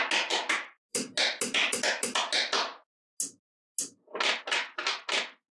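Small magnetic balls clicking and tapping together as clusters of them are snapped onto a magnetic-ball model. The clicks come in quick runs of about four or five a second, with short pauses between the runs.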